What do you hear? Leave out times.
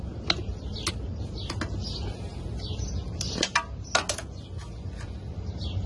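Sharp metallic clicks and clinks of hand tools working on metal engine parts, with several louder knocks scattered through. Birds chirp repeatedly in the background over a steady low rumble.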